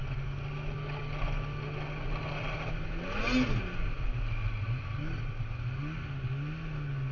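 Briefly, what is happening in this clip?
Snowmobile engine running at a steady pace.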